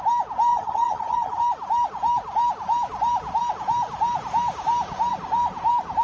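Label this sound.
ambulance siren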